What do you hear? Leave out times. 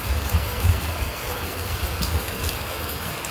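Steady rain falling, with a few sharper drips.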